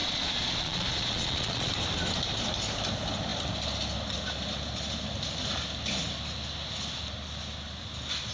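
MAN TGA truck pulling a loaded grain trailer drives past and away, its diesel engine and tyres steadily fading, with a few short knocks from the rig.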